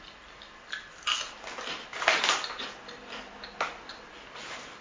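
Someone chewing a crunchy puffed black-rice snack close to the microphone: a run of short, crisp crunches starting about a second in and fading out near the end.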